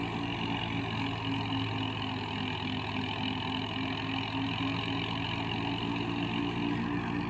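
Tractor-driven wheat thresher running steadily under load as wheat sheaves are fed in: the tractor engine's even hum with a regular throb, under the threshing drum's dense whirring rush.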